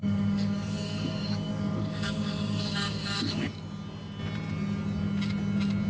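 Corded electric hair clippers buzzing steadily against the head, getting louder and harsher for about a second near the middle.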